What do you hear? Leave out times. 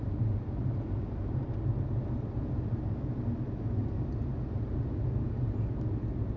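Steady in-cabin road and engine rumble of a car cruising at highway speed, with an even hiss of tyres and wind.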